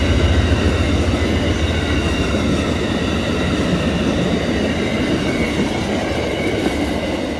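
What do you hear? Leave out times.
Amtrak passenger train sounding its horn.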